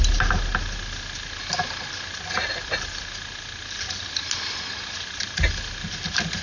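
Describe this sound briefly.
Scattered small clicks and taps of tweezers and a soldering iron being handled against a flashlight's switch LED board.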